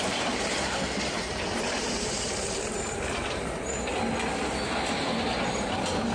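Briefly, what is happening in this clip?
Caterpillar 424B backhoe loader's diesel engine running as its backhoe bucket drags through the track ballast, with a steady, loud scraping and rattling of stones.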